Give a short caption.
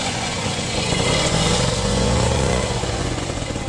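Two-stroke trials motorcycle engine revving as the bike picks its way through a section.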